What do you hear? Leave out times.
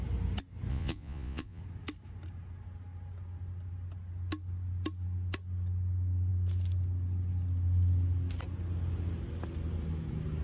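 A metal hand scraper tapping and scraping against a buried ceramic pot among dry twigs and leaves: sharp knocks and ringing clinks come in quick clusters, with rustling and snapping of brush.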